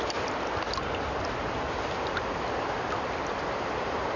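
Shallow river water rushing steadily over a gravel riffle, with a few faint small splashes as a fish is let go in the current.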